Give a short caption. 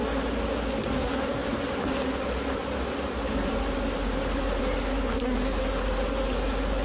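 Honeybees buzzing around an open hive, a steady hum, with a few faint knocks from the frames being worked.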